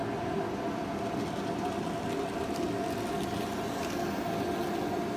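N gauge Union Pacific F-unit model locomotive running on its track, with a steady whine from the electric motor over the noise of its wheels on the rails.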